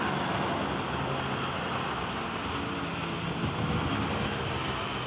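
Large intercity bus passing close by: diesel engine running under a loud, steady rush of tyre and road noise, easing off slightly near the end.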